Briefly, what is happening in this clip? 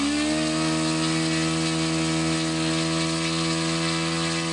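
Saito FA-72 four-stroke model-airplane glow engine running with its propeller, first at low speed.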